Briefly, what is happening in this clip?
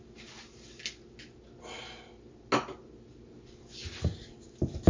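A hand utensil beating lumpy cream cheese and strawberry batter in a stainless steel mixing bowl, knocking and clinking against the metal.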